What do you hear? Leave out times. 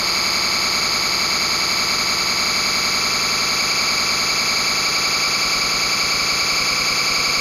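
A steady high-pitched chorus of night insects.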